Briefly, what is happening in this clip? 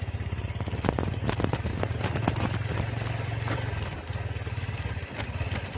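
A small engine running steadily with a fast, even pulse.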